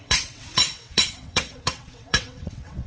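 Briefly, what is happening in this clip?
Steel meat cleaver striking lemongrass stalks on a wooden chopping board.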